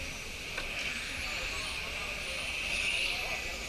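Electric 1/10-scale RC touring cars running laps, their motors giving high-pitched whines that rise and fall as the cars accelerate and brake.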